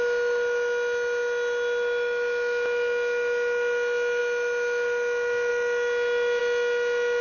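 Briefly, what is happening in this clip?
Fire station alarm siren sounding the call-out, holding one steady tone.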